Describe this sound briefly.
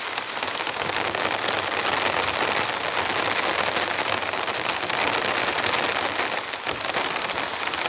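Heavy rain falling steadily on a tarp and the ground.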